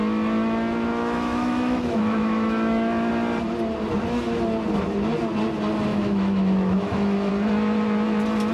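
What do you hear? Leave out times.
Talbot Samba rally car's engine heard from inside the cabin, driven hard up and down the gears: the pitch climbs through each gear, drops sharply at each shift and sags on lifts for corners.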